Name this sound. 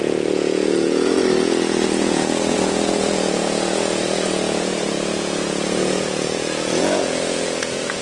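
engine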